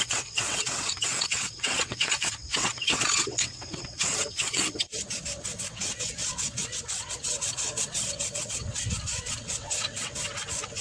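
Aerosol spray paint can: a quick run of short hissing bursts, several a second.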